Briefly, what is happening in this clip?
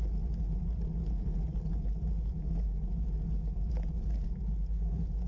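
Steady low rumble of road vibration and wind noise picked up by a camera mounted on a bicycle riding up a rough gravel-and-tarmac track, with faint scattered ticks.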